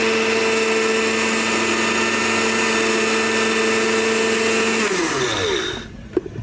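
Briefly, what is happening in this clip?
Countertop blender motor running steadily, grinding sesame seeds toward a fine powder.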